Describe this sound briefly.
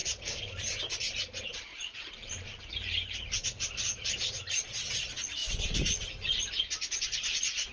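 A flock of budgerigars chattering continuously, a dense mass of rapid, overlapping high chirps and warbles.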